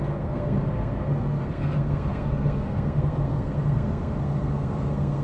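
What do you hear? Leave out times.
Steady low rumble inside a Nissan Qashqai's cabin as the car reverses slowly, with a regular low throb running through it.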